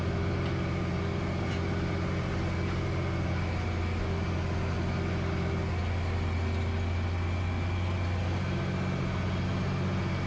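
Farm tractor's diesel engine running steadily under load while pulling a harrow, heard from inside the cab.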